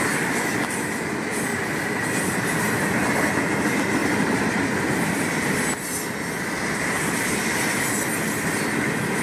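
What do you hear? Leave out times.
Florida East Coast freight train.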